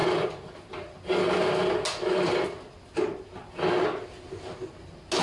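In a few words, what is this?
vacuum cleaner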